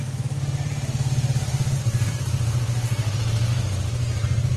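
Motorcycle engine running at idle: a steady, low, fast putter that swells a little in the middle.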